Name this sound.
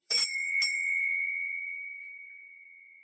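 hand bell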